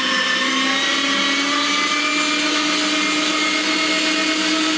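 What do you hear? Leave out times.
HOMGEEK electric meat grinder's motor switched on and running with a steady whine while grinding peanuts through its finest plate into nut butter.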